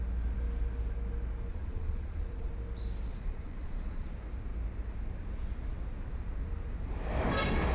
Wai'ao Station, Toucheng Township - Train traveling through
Waiting at the train station platform, Train traveling through, Binaural recordings, Zoom H4n+ Soundman OKM II